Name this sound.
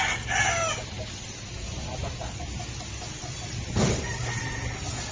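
rooster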